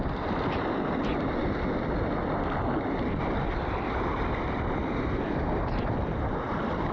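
Sea surf surging and foaming over rocks at the water's edge, with wind buffeting the microphone; a steady, dense rushing.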